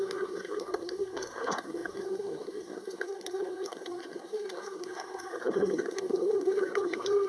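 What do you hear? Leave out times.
Muffled water noise picked up by a camera held underwater: a steady low hum with many small clicks and crackles, and a few louder swells of water movement.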